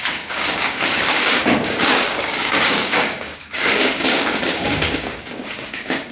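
Plastic bags and snack packets rustling and crinkling as they are handled, an irregular crackle that comes and goes.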